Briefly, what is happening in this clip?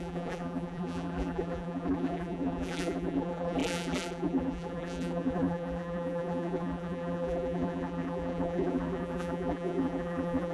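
Interior running sound of a JR East 701 series electric train's motor car under way.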